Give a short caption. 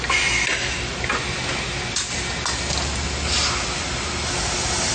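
Industrial plant noise.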